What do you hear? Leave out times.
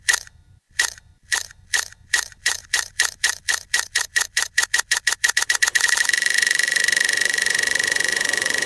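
Film transport mechanism starting up.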